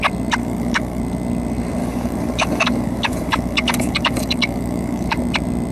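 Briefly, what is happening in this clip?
Red-breasted nuthatch nestlings begging in a loud, dense, rapid chorus as an adult comes in to feed them.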